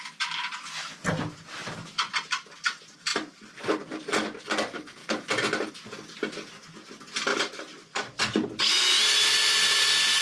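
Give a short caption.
Irregular clicks and knocks of small parts and hand tools being handled at an electrical panel.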